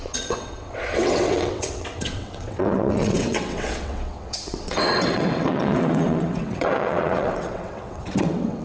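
Instant noodles being slurped noisily, in several loud swells that each fade over a second or two, with short clinks of bowls and chopsticks in between.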